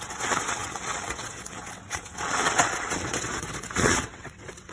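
Packaging rustling and crinkling as it is handled, in irregular bursts, with a short louder rustle about four seconds in.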